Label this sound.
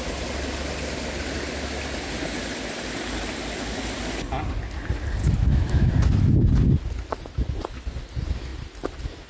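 creek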